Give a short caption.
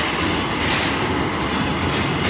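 Tokyo Metro Ginza Line subway train running in the tunnel, heard from inside the car as a steady rumble.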